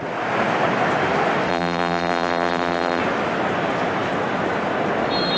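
Steady stadium crowd noise, broadcast over a match played before empty stands, so it is the added crowd audio. Near the end a referee's whistle blows briefly for kick-off.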